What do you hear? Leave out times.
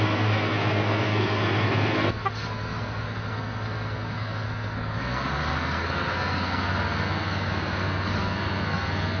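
Engines of heavy concrete-paving machinery running steadily with a constant low hum.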